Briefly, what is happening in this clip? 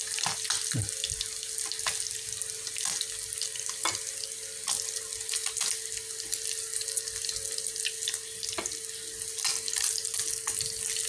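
Small catfish (cá chốt) frying in a pan of hot oil: a steady sizzle with frequent crackles and pops as the fish are turned and lifted out with chopsticks.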